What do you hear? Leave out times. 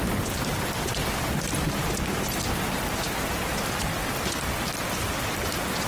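Heavy rain pouring down, with low rolls of thunder.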